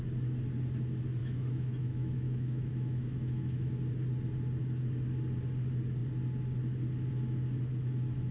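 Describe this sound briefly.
Steady, unchanging low drone inside the cabin of a Boeing 787-9 standing on the ground, the hum of the aircraft's systems heard from a window seat over the wing.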